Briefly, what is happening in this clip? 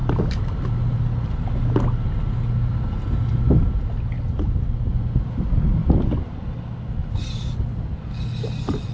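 Small choppy waves lapping and slapping against a jet ski's hull, in many short irregular splashes over a steady low hum.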